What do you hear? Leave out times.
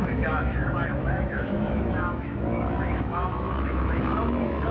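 Several racing side-by-side UTV engines running hard together, their pitches rising and falling over each other as they accelerate and lift through the dirt track's jumps and turns.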